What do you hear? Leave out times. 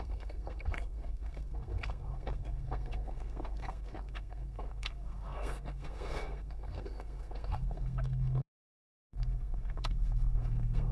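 Close-miked chewing and lip-smacking of food eaten by hand, a dense run of sharp wet mouth clicks, over a steady low hum.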